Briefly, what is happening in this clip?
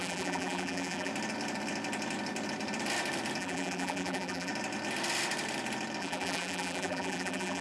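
OBR 57cc twin-cylinder two-stroke engine of a large-scale RC buggy, running steadily at idle and really loud. The engine is freshly converted and not yet run in; it is running rich, its carburettors not yet fine-tuned.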